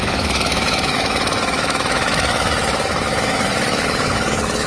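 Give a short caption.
Diesel engine of a tracked excavator running steadily.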